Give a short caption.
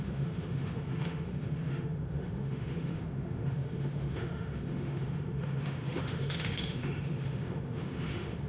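Redken texturizing spray in a pump-spray bottle clicking and spritzing a few short times as it is worked into hair by hand, with soft handling and rustling noise over a low steady hum.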